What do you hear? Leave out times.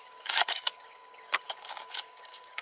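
Steel sheet panels and pipe being handled and set down on a workbench: irregular clinks and knocks, some close together and some louder, over a faint steady hum.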